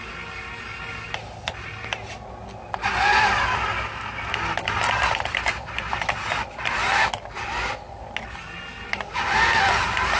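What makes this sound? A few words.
RC vehicle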